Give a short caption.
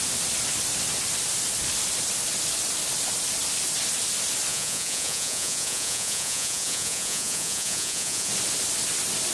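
Heavy rain falling steadily in a thunderstorm.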